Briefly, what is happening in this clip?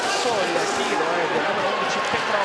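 Roller hockey play in a sports hall: sharp knocks of sticks on the ball and of the ball against the boards, with the clatter of skates, over spectators' shouting and cheering.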